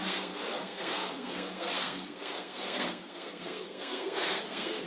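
Whiteboard duster rubbed across a whiteboard in quick repeated back-and-forth strokes, erasing the writing.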